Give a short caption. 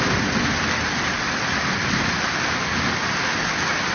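Thunderstorm: steady rain with a long roll of thunder rumbling low and slowly dying away.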